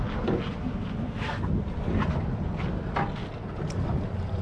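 Wind buffeting the microphone on an open boat at sea, a steady low rumble, with scattered short knocks and taps throughout, the strongest right at the start.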